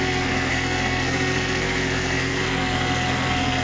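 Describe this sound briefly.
Hinomoto two-wheel-drive compact tractor's three-cylinder engine running steadily under the load of pulling a single-furrow plough, heard from the driver's seat.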